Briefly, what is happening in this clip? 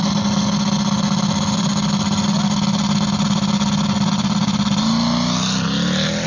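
Twin-turbo Coyote 5.0 V8 Mustang held at steady revs on the line.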